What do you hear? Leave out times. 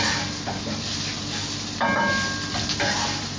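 Wooden spatula stirring onion, garlic and ginger in a frying pan, scraping and knocking against the pan now and then, over a faint sizzle of the food sautéing on low heat.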